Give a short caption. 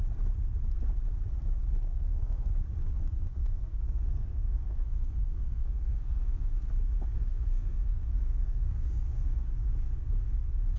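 Vehicle driving up a rough gravel mountain road: a steady low rumble of engine and tyres on gravel.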